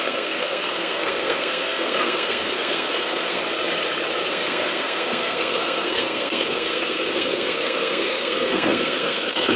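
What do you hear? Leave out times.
Mutton, onions and whole spices frying in oil in an open pressure cooker, a steady sizzle as the meat is browned to dry off its water. A metal ladle stirs and scrapes against the pot.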